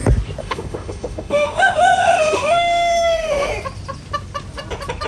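A rooster crowing once, a single long call of about two seconds, with chickens clucking around it. A sharp knock sounds just before the crow.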